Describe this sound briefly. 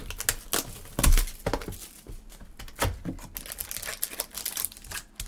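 Foil trading-card pack wrappers and box packaging crinkling and tearing as card boxes are handled and opened, with irregular clicks and rustles throughout.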